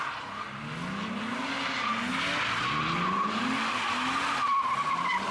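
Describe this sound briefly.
BMW E36 drifting.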